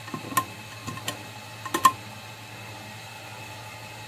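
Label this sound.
sewing machine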